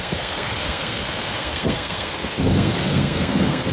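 Typhoon rain and wind: a steady heavy hiss of wind-driven rain, with a deeper rush of a gust about two and a half seconds in and a single sharp knock just before it.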